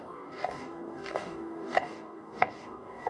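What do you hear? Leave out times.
Kitchen knife slicing an onion on a wooden cutting board.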